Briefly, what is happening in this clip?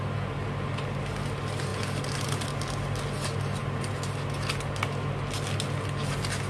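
Sheet of paper crinkling and crackling in the hands as it is creased and folded into an origami crane.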